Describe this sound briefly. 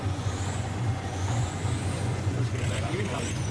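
Longtail boat engine running steadily at low speed.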